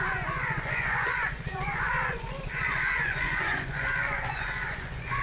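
Crows cawing, several short calls in bursts, over a low steady hum.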